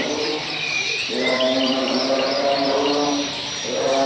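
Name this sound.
magpie-robin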